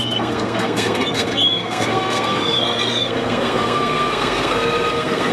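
Caterpillar D9H bulldozer crawling on its steel tracks: the diesel engine runs steadily under the clanking of the track links, with short high squeals coming and going from the tracks.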